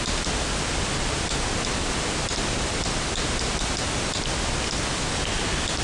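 Scattered light clicks of a computer mouse and keyboard at an irregular pace, over a steady hiss from the microphone.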